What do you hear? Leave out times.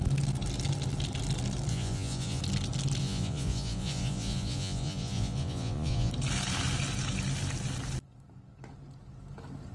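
Hot oil sizzling in a kadhai as cumin seeds, dried red chillies and chopped garlic fry for a dal tadka, with a steady low hum underneath.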